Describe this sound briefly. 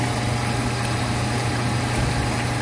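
Steady low hum of a kitchen fan, such as an electric cooktop's cooling fan or a range hood.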